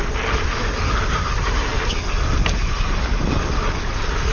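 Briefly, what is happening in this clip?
Mountain bike riding downhill on a dirt forest trail: wind rushing over the action-camera microphone and the tyres rolling over the ground.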